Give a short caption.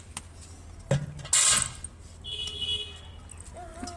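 Empty plastic bucket being handled by its wire handle.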